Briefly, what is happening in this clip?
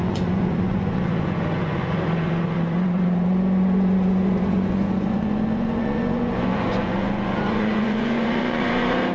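HSV Clubsport race car's V8 engine heard from inside the stripped, caged cabin, running hard under racing load.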